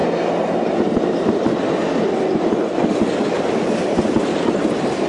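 Passenger train cars rolling past at speed: a steady rumble of steel wheels on the rails with many irregular sharp clicks.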